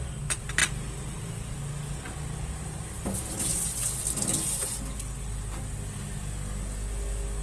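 Pork cubes in water heating in a wok on a cooktop, over a steady low hum and a thin high whine. Two sharp clicks of a wooden spatula against the pan come about half a second in, and a short watery hiss rises about three and a half seconds in.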